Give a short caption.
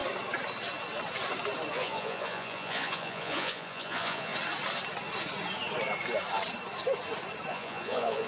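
Forest ambience: a steady, high-pitched insect drone with scattered clicks and rustles, mostly in the first two-thirds, and faint voice-like sounds underneath.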